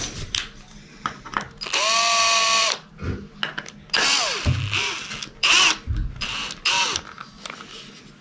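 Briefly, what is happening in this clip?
Milwaukee M18 cordless drill driving a screw into a cedar board in short trigger bursts.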